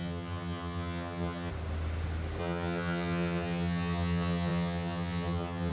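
A low, steady motor hum, a little louder through the middle.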